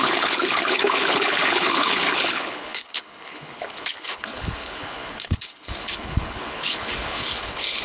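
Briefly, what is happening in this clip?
Small stream trickling and splashing over rocks, close by and loud.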